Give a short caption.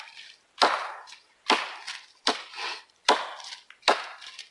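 Husqvarna multi-purpose axe chopping into the trunk of a standing tree.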